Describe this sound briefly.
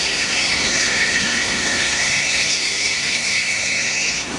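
ICE 3 electric high-speed train rolling in along the platform as it brakes.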